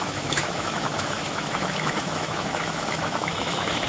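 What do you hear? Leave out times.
Fish curry broth boiling vigorously in an open metal wok, a steady bubbling and popping.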